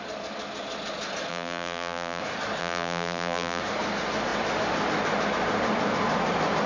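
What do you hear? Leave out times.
Slow diesel-hauled work train passing close by: Metro-North GP35R and BL20GH locomotives towing a dead M7A electric railcar pair.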